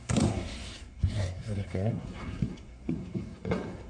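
Mohair pile weatherstrip being pressed into the groove of a window-screen frame with a screen spline pusher tool: rubbing and scraping, with a couple of short knocks.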